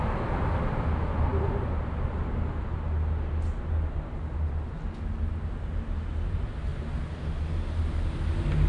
berlin, bülowstr, under rail bridge close to the station